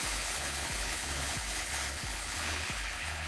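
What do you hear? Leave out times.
Diced mushrooms, carrots and onion sizzling in a hot frying pan as a cup of water is poured in from a measuring cup.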